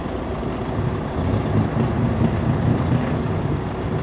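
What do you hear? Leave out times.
Heavy trucks running as they drive past at low speed.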